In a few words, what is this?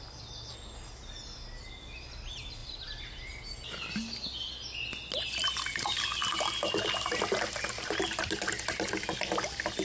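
sizzling steak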